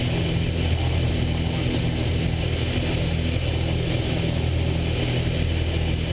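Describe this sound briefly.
Cabin drone of a Piper Seneca II's two turbocharged six-cylinder piston engines and propellers, both running in cruise. The low drone rises and falls in a slow, regular throb, the beat of the two propellers turning at slightly different speeds.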